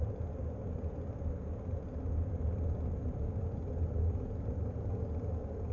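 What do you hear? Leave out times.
Wind rumbling on a bicycle-mounted GoPro's microphone, mixed with the noise of bicycle tyres rolling on asphalt.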